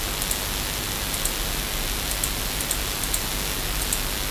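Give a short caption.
Steady hiss of recording background noise, with about ten faint, sharp high ticks scattered irregularly through it.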